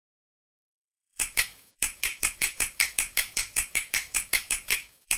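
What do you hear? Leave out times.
Short, dry, click-like hits from the EZdrummer 2 virtual drum kit, auditioned one hit at a time.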